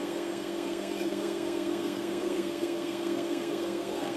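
Steady low background hum holding a constant pitch, with no distinct events.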